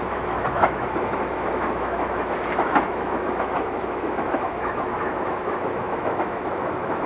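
Electric train running on the rails: steady running noise with scattered sharp clicks of the wheels, the loudest about a half and two and a half seconds in.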